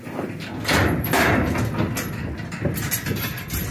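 Metal livestock trailer clanking and rattling, with two loud crashes about a second in and lighter clatter after.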